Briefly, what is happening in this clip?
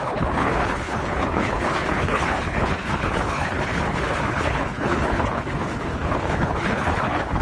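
Steady rush of wind over the microphone of a moving vehicle, mixed with road noise, with no separate events standing out.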